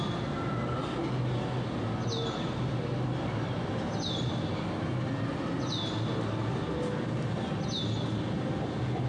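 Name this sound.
bird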